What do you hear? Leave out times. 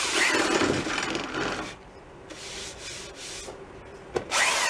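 Makita belt sander sanding a wooden snare drum shell. It is switched on in short bursts, its motor whining down after each, to keep it from cutting constantly.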